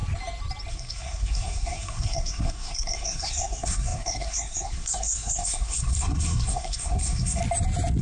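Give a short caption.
Flock of sheep grazing.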